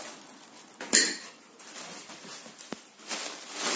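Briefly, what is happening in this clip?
Cardboard box flaps being pushed open and plastic air-pillow packing being rustled and handled.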